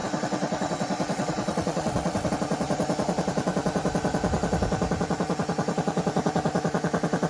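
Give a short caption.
Homemade piston air compressor running steadily: a washing machine motor driving the belt-driven compressor pump, with a fast, even pumping rhythm.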